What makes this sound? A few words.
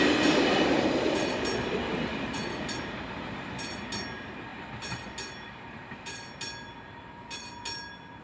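crossing bell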